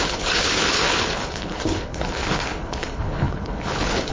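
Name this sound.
kitchen handling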